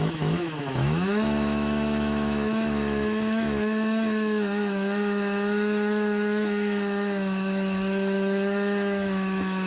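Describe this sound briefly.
Echo two-stroke gas chainsaw running at low, uneven speed.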